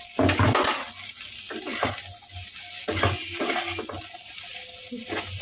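Metal spatula scraping and knocking against a frying pan in irregular strokes as diced potatoes and onions are stirred, over a light sizzle of the frying oil. The loudest strokes come about half a second to half a second in.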